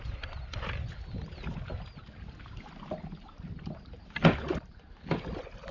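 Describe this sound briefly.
Kayak on the water in wind.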